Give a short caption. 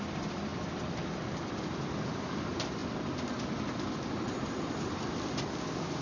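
Heavy diesel engines of road-milling machinery and dump trucks running steadily.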